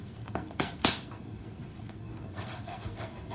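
Metal palette knife working acrylic paint: a few sharp clicks and taps about a second in, then a series of short scraping, rubbing strokes through the paint near the end.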